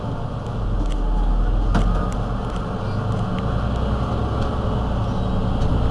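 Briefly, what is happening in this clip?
Mercedes-Benz Citaro C2 city bus's diesel engine idling at a stop, a steady low rumble that swells and eases a few times.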